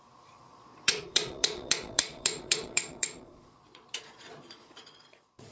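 Hammer driving a narrow chisel, 1/16 inch wide, through a thin metal back plate resting across open vise jaws, shearing out a rivet slot. About nine sharp metallic strikes come roughly four a second, followed by a few lighter taps.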